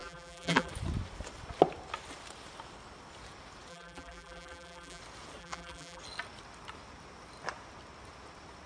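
A handful of sharp clicks and knocks, a few seconds apart and loudest about a second in, from a climber's carabiners and safety gear on a ropes-course platform.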